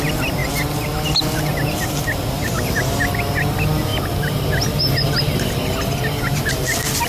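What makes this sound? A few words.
francolin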